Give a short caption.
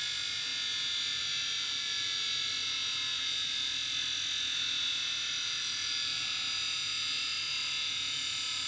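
A Quantum Fireball ST 3.5-inch hard drive being powered up: a few clicks as the power connector is pushed in.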